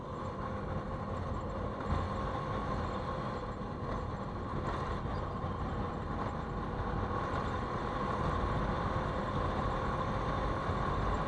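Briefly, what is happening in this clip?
Bajaj V15 motorcycle's single-cylinder engine running as the bike rides over a broken, potholed gravel road. There is a steady rumble, and a few sharp knocks come as the bike jolts over the bumps.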